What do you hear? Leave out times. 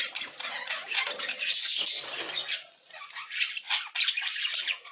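Young budgerigars chattering: a constant run of quick, high chirps and squawks, with a couple of brief lulls.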